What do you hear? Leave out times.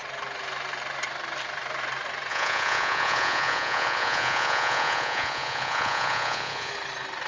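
John Deere tractor's diesel engine working under load as it pulls a tillage implement through dry cane stubble.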